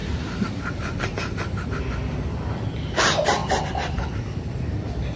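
Kitten's claws scratching and rustling on a burlap mat: a run of quick, faint scrapes in the first couple of seconds, then a louder scratchy rustle about three seconds in.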